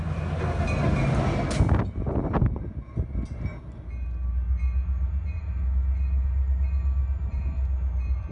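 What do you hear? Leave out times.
Diesel locomotives running light, without cars, one after another in separate clips. Each gives a low engine rumble and regular clicking of wheels over rail joints, growing louder as it approaches.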